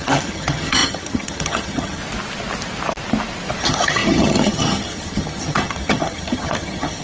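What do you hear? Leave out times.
Silicone spatula folding chiffon yolk batter into whipped meringue in a glass bowl: soft wet squelching and scraping, with a few sharp clicks of the spatula against the glass.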